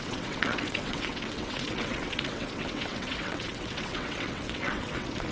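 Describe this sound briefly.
Steady rain falling on surfaces, a continuous hiss dotted with the sharp ticks of individual drops.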